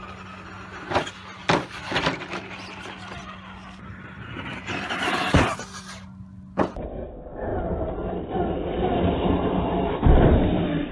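Radio-controlled Traxxas Slash 2WD truck with a brushed 12T Titan motor running on a dirt track: whirring motor and gears with several sharp thumps from the chassis landing and bouncing in the first half. Then a steadier run up to the jump ramps, with a loud knock near the end as it hits the ramp.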